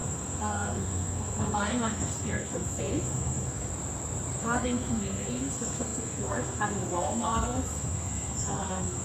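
Steady, unbroken high-pitched chirring of insects in summer greenery, with a faint voice talking quietly underneath.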